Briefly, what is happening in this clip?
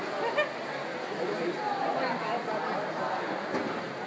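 Swim-meet spectators shouting and cheering during a backstroke race: many overlapping voices over a steady crowd din.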